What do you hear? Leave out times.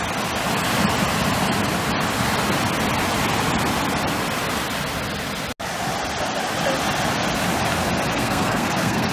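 Sea surf.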